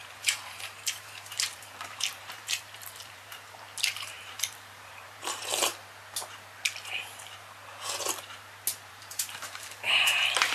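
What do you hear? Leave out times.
Close-miked eating: irregular wet smacking and chewing clicks from a mouth eating rice and Cajun seafood by hand.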